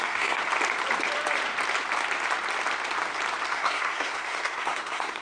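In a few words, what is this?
applause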